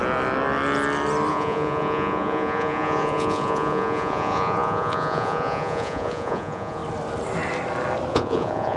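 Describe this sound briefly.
Motorboat engine running steadily.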